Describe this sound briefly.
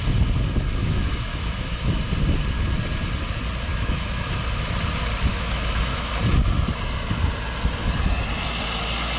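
Claas tractor's diesel engine working under load while ploughing.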